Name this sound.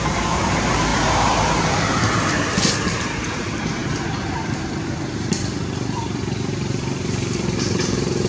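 vehicle engine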